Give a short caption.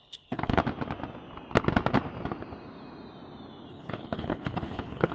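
Aerial fireworks barrage: one short burst.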